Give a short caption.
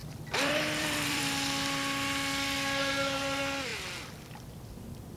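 Force1 Velocity RC speedboat's electric motor whining in throttle bursts.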